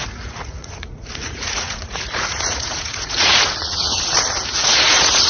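Footsteps crunching through dry fallen leaves, a crackling rustle that grows louder after a couple of seconds.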